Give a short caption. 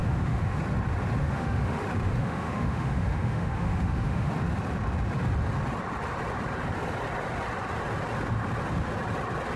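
Road and wind noise of a car travelling at highway speed, heard from inside the cabin: a steady, loud, low rumble with a hiss above it.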